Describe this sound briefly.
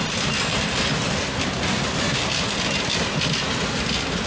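Passenger coaches rolling slowly past, their steel wheels clicking and knocking irregularly over the rails, with a low rumble underneath.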